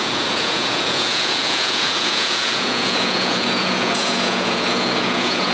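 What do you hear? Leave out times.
Assembly-line noise of an overhead conveyor carrying suspended tractor engine-and-transmission assemblies: a steady rolling rumble like rail cars.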